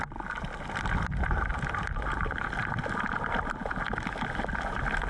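Muffled underwater sound from a camera held below the surface: a steady low rumble and wash of moving water, with scattered sharp clicks.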